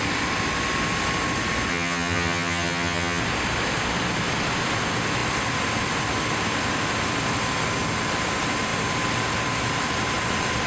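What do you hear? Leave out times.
Steady cabin noise of a light propeller airplane on its approach to landing: the engine's drone and rushing air, with a thin, even tone riding above.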